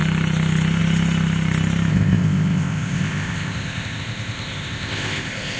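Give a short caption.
Honda TRX500FA ATV's single-cylinder engine running steadily under load as it pulls a tillage implement through soil.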